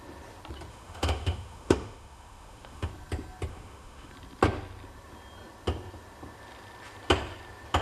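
Train cab master controller lever being moved through its notches between power, coast and brake, giving a sharp click or clunk at each detent, about nine at uneven intervals. A steady low hum runs underneath.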